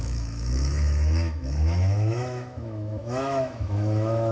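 Off-road 4x4's engine revving hard, its pitch rising and falling several times as the driver works the throttle over the rough dirt track.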